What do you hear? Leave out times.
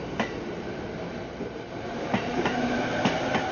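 E217-series electric train pulling away and gathering speed.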